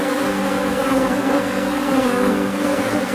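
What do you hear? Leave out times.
Honeybees buzzing in a steady, dense hum over the open frames of their hive. The colony is stirred up, and the keeper calls it a little aggressive.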